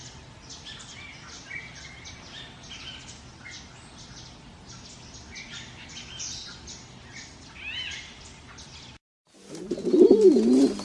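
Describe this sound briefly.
Pigeons cooing.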